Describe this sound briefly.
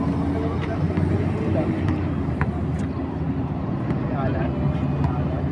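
Players' voices calling out on an outdoor basketball court over a steady rumble of road traffic.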